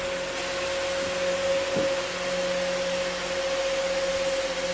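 A running electric machine makes a steady whir: a constant mid-pitched whine over an even hiss, with no change in speed.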